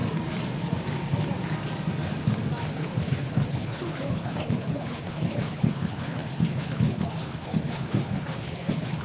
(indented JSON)
{
  "title": "Malecón Maldonado, Iquitos, Peru - thank you Jesus",
  "date": "2001-02-17 19:30:00",
  "description": "Youth with a mission singing for Jesus",
  "latitude": "-3.75",
  "longitude": "-73.24",
  "altitude": "102",
  "timezone": "America/Lima"
}